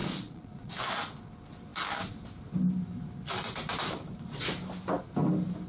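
A run of short scratchy rustles, about seven in all and roughly a second apart at first, then closer together: tape and its protective backing film being pulled and pressed at the edge of a plastic rear window louver.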